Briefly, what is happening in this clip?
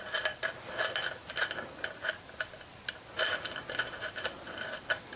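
Small metal parts handled against aluminium extrusion profiles: an M6 machine screw, washers and T-slot nuts clicking and clinking on the profile and the steel bench. Irregular light taps, each with a faint metallic ring.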